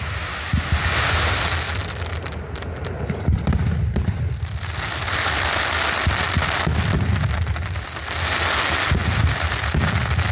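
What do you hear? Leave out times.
Aerial fireworks display.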